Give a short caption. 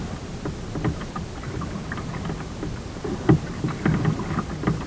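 Kayak paddling, quiet: irregular paddle strokes dipping and splashing in the water, with scattered light knocks and clicks.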